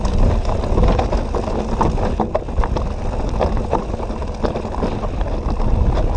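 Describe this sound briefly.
Canyon Nerve mountain bike riding a rough trail: tyre noise over rock and dirt with frequent rattles and knocks from the bike at each bump.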